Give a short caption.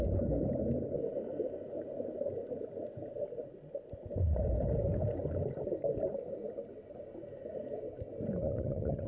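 Scuba regulator breathing heard underwater.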